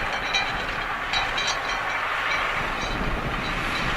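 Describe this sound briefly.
Valtra T174 tractor's six-cylinder diesel engine running steadily under load while pulling a reversible plough through the soil, with scattered light ticks over the steady noise.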